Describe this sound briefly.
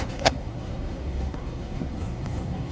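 Handling noise.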